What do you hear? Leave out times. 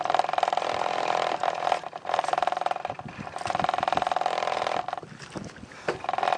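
Spinning reel working under the load of a hooked sea bass.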